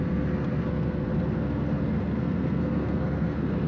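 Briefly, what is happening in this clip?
Airbus A319 cabin noise in climb after takeoff, heard at a window seat beside the wing: a steady rush of engine and airflow noise with a few faint steady tones running through it.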